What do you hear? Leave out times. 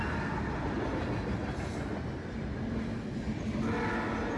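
Canadian National freight train passing at speed.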